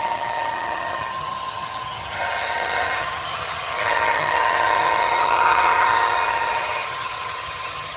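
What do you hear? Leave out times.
Multi-chime air horn of an HO-scale Amtrak F40PH model locomotive, played through its Soundtraxx Tsunami 2 sound decoder: four blasts, the last held longest.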